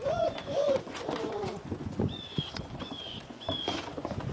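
Five-week-old long-coat German Shepherd puppies moving about on a porch floor, their claws clicking and pattering. There are two short whines in the first second and several brief high squeaks in the middle.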